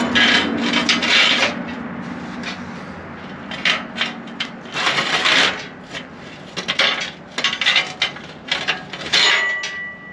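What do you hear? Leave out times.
Hand tools clinking, tapping and scraping on metal parts: a string of sharp knocks and clicks at irregular intervals.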